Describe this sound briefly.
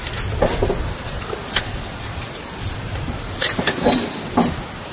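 Rough Rider pocket knife blade making small slicing cuts in a pine carving: faint, scattered scrapes and ticks at irregular intervals.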